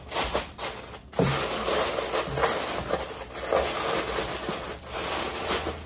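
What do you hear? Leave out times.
Paper crinkling and rustling as it is handled, with a few brief sharp clicks.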